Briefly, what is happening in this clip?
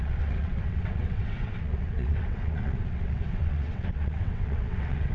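Freight train's covered hoppers and boxcars rolling steadily past close by: a continuous rumble of steel wheels on the rails with scattered clicks over the joints.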